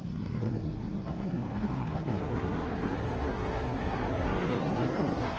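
Wind buffeting the microphone of a camera on a moving Suzuki motorcycle, over the steady drone of the bike's engine and road noise.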